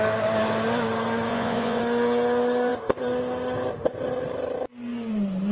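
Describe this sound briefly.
Rally cars driving hard past on a tarmac stage, one after another in four passes with abrupt cuts between them. The engines rev high, their pitch dropping and climbing again several times as they change gear.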